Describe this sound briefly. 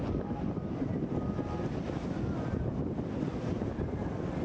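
Wind buffeting the microphone by the sea, with the engines of racing jet skis whining faintly in the distance through it.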